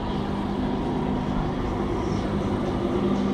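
Blackpool illuminated tram passing close by: a steady electric hum over the noise of its wheels on the rails, growing a little louder as it draws alongside.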